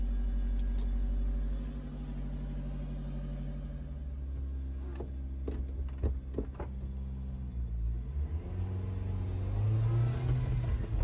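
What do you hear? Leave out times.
1994 Subaru Sambar truck's supercharged four-cylinder engine idling steadily, heard from inside the cab.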